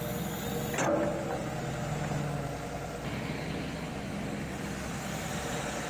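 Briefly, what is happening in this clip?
Toy construction vehicles at work.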